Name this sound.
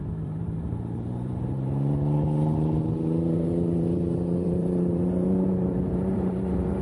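car engine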